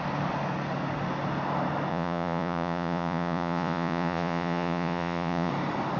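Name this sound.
car engine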